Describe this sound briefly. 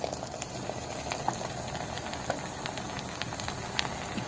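Steady sizzling hiss from a pot of cooked braised rice on the stove.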